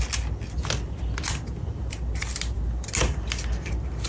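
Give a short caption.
A sheet of origami paper being folded and creased by hand: faint, irregular crinkles and sharp little clicks of stiff paper, scattered throughout.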